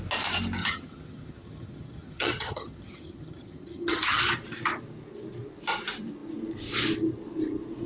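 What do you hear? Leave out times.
Dishes and metal kitchen utensils clinking and clattering in about six separate short bursts.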